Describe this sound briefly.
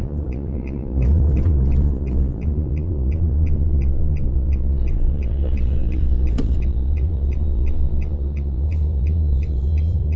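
Car interior road and engine rumble while driving.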